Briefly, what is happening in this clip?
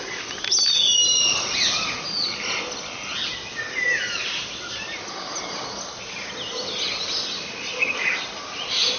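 Indian grey hornbills calling over a background of scattered bird chirps.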